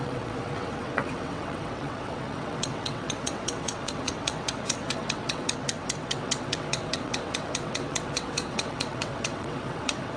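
Rapid, even run of light metallic clicks, about four or five a second, from small metal parts being worked by hand, ending in a few scattered louder clicks.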